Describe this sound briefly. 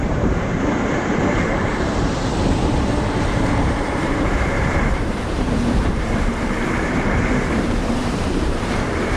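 Wind buffeting the microphone over the steady wash of surf.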